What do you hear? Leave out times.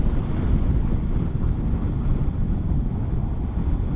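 Wind buffeting a camera microphone in paraglider flight: a loud, steady rumble.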